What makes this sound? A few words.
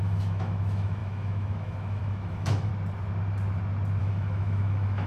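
spray gun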